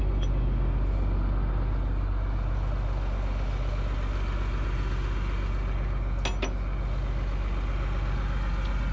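John Deere 4555 tractor's six-cylinder diesel engine idling steadily. A single sharp click comes about six and a half seconds in.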